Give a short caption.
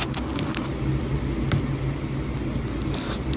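A lizard biting and chewing a superworm: a few sharp, scattered crunching clicks at irregular intervals over a faint steady low hum.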